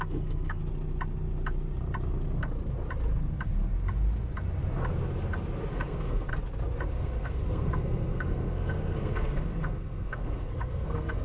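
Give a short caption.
Semi truck's diesel engine running, heard from inside the cab.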